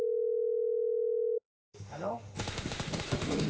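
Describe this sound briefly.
Mobile phone keypad dialing: seven quick touch-tone beeps.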